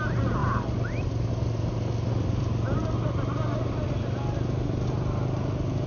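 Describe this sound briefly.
Motorcycle engines running steadily alongside racing bullock carts, with men shouting over them.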